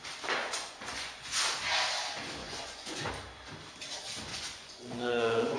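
Laminate floor planks being handled and slid over foam underlay, with a sharp knock about half a second in followed by scraping and rustling. A man's voice starts near the end.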